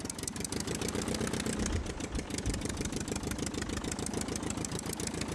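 Small electric motor and plastic gearbox of a remote-control toy jeep whirring, with a fast, even rattle.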